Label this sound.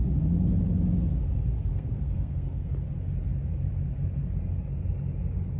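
car engine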